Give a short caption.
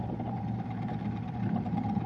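Sunrise Seto sleeper train running, heard inside the compartment: a steady low rumble under a constant hum. Now and then there are soft rustles and creases of origami paper being folded.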